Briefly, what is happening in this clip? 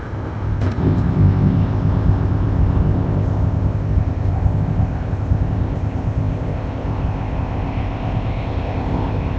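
Steady street noise of city traffic mixed with wind on the microphone, with a fluctuating low rumble.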